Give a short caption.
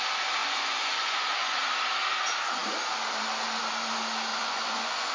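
Shapeoko CNC router's stepper motors whining in steady tones as the gantry traverses during a dry run.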